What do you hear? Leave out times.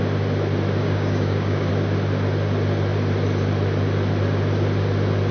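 Steady low hum of room tone.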